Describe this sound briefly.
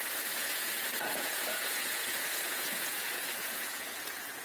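Cream sauce sizzling as it hits a hot skillet of browned meatballs and leftover grease, the sizzle slowly dying down, with a few light clicks of a utensil against the pan.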